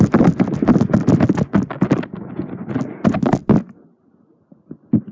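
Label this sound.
knocking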